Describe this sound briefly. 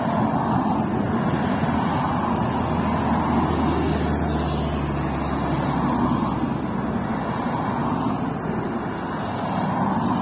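Cycling team support cars, bicycles on their roof racks, driving past one after another: engine hum and tyre noise on asphalt swelling and fading as each car goes by.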